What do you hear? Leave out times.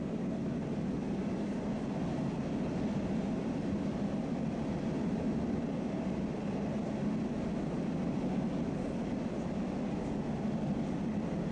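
Moscow Metro 81-760 'Oka' train running at speed between stations, heard from inside the car: a steady, even running noise of wheels on rail.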